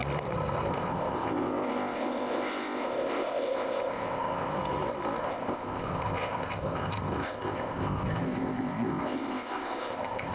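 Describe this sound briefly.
Honda 250 four-stroke motocross bike's single-cylinder engine, ridden hard. Its pitch rises and falls again and again as the rider opens and closes the throttle and changes gear.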